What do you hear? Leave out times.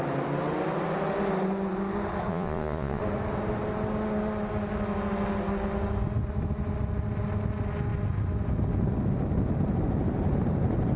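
DJI quadcopter's motors and propellers running in flight, heard from the camera on board.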